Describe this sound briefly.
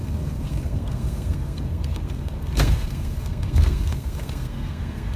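Road vehicle riding along, heard from inside the cabin: a steady low rumble of engine and road noise.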